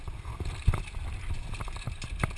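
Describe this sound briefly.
Downhill mountain bike ridden fast down a rocky dirt trail: wind buffeting the GoPro's microphone, tyres rolling over dirt and stones, and the bike rattling and clacking over the bumps. It comes in rougher, louder surges now and then.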